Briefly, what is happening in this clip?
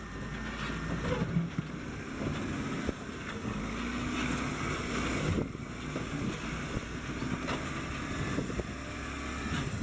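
Diesel engine of a wheel loader running under load as its bucket shoves over a cinder-block wall, its pitch and level rising and falling with the work. A few sharp knocks of blocks crashing stand out.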